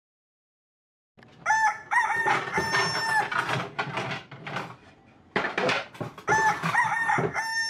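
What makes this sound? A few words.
rooster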